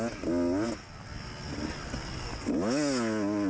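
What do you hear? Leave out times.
Beta 200 RR two-stroke enduro motorcycle engine under hard riding, heard from the bike's onboard camera.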